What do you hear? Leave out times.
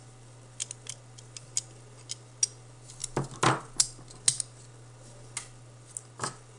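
Scattered metal clicks and taps of an OTF knife's parts being handled and fitted back together: handle scale, carriage and trigger.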